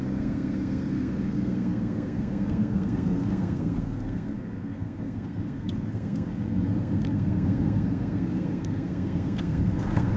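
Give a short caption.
Car engine heard from inside the cabin, running steadily with its pitch rising and falling as the revs change while the car pulls away.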